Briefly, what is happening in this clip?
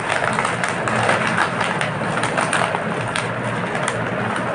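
A plastic snack packet crinkling and crackling as it is handled, in clusters of sharp crackles, over a steady background noise.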